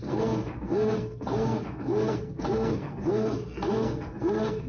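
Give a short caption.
Brastemp 14 kg top-load washing machine agitating.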